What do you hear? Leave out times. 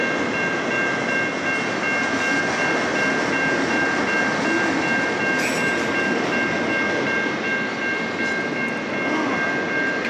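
Freight train of autorack cars rolling steadily past, wheels rumbling and rattling on the rails, with a steady high-pitched squeal held over it.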